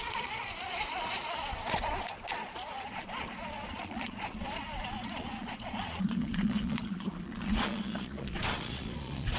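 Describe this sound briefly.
Casting and reeling from the front deck of a bass boat: baitcasting reel and rod handling clicks and knocks over lapping water.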